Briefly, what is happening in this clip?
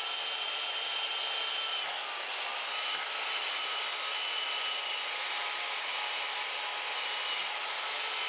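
Motor-driven wire wheel brush spinning against a rusty steel eccentric block from an Allis-Chalmers tractor wheel, scrubbing off corrosion.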